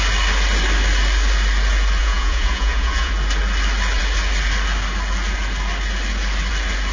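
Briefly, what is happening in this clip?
A phone recording played back.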